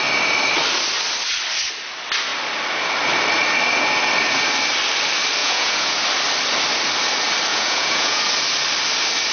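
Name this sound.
rolling mill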